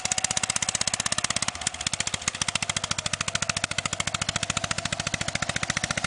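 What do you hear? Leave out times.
Old pull-start tractor engine chugging under load with distinct, evenly spaced firing beats.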